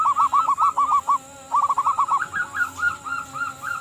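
Zebra dove (perkutut) cooing: a rapid run of short, arched coo notes, about eight a second, that breaks off briefly about one and a half seconds in, then resumes as a higher, fainter run of notes toward the end.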